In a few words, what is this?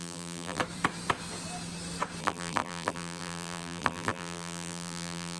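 hammering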